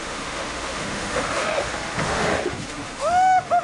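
A four-wheel-drive wagon crawling down a rock step, its tyres grinding over rock. Near the end come four loud, short, high squealing notes, the first the longest and the last sliding down in pitch.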